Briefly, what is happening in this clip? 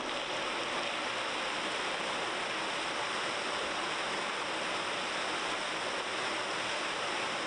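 Water pouring in a wide curtain of streams from a wooden flume bridge into the river below, a loud steady splashing rush.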